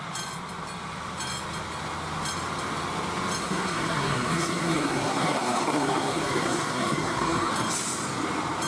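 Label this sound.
crossing bell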